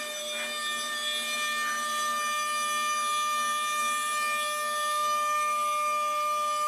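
CNC router spindle running at a steady, unchanging whine while its bit carves a wooden relief panel.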